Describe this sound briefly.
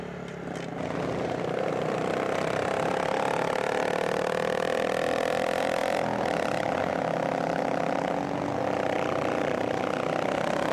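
Small motorcycle engine running on the move over a dirt trail, its pitch climbing as it accelerates and dropping back several times as the rider shifts or eases off the throttle.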